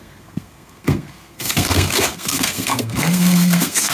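Cardboard box and its cardboard inserts being handled. A single sharp knock comes about a second in, then a run of taps, scrapes and rustles as hands dig into the box, with a brief low hum in the middle.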